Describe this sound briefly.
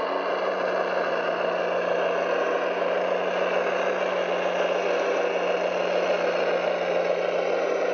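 Radio-controlled 1:14 model dump trucks, including a Tamiya Ford Aeromax 6x6, running through heavy mud with a steady engine-like drone.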